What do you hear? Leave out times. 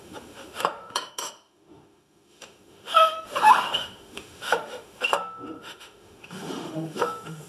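Wooden rolling pin rolling out pizza dough on a plastic board, with irregular knocks and clatter of the pin and board between stretches of rubbing.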